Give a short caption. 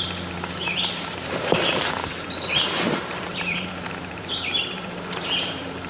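Small birds chirping again and again.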